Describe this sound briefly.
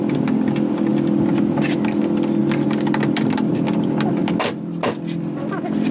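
Light clicks and small metallic clatter of hand tools being worked at a scooter's handlebar brake controls, with two sharp knocks close together late on, over a steady low hum.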